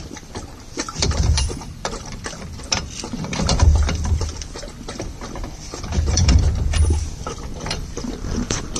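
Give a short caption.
Wheel-spacer nuts being tightened on a drum-brake hub with a long-handled socket wrench: repeated bursts of metallic clicking and clinking with dull knocks.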